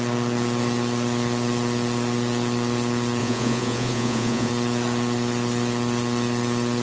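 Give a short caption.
Steady electrical mains hum.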